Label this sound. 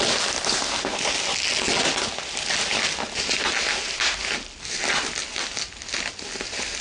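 plastic bag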